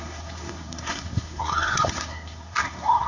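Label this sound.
turkey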